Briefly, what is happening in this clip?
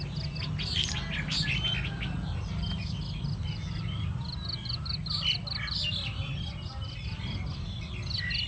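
Small birds chirping outdoors, with scattered short calls and several quick, evenly pulsed trills.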